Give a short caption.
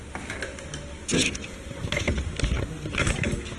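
Scattered clicks and light knocks from a slim Lite-On external DVD writer being handled as its disc tray is ejected and pulled open.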